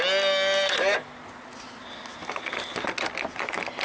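Motorised keypad deadbolt running after its lock button is pressed: a steady whirring tone about a second long. A series of light clicks follows as the brass doorknob is handled.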